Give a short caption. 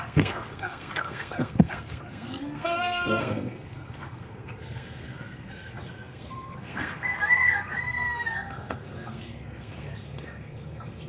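A rooster crowing.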